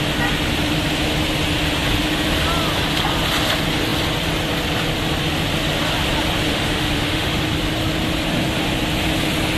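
Engine of a small wooden outrigger fishing boat running steadily, a constant hum over the wash of choppy sea water.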